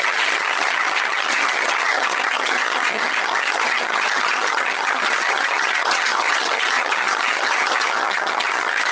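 Audience applauding: loud, dense, even clapping that thins out and stops near the end.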